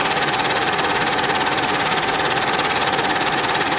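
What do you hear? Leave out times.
Steady mechanical whirr with a constant high-pitched hum, unchanging throughout.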